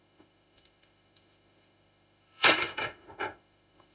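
A sharp plastic click, then three fainter ticks within the next second, as a small nail-art paint bottle and its cap are handled while switching from black to white paint.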